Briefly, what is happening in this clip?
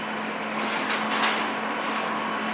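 Airbus A320-232's IAE V2500 turbofan engines running at taxi power: a steady rush of jet noise with a constant low hum.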